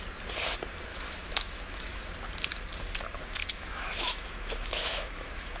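A person biting into and chewing a pan-fried Chinese chive pocket (jiucai hezi), its fried crust crunching in many short, sharp crackles.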